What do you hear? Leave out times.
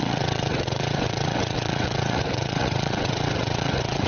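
Briggs & Stratton 190cc single-cylinder pressure-washer engine running, its speed and note changing a few times.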